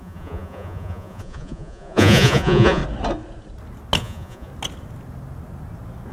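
BMX bike grinding along a waxed concrete ledge, a loud scrape of about a second, then landing with a sharp clack about three and a half seconds in and a lighter knock shortly after.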